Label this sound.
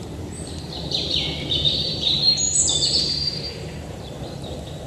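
birds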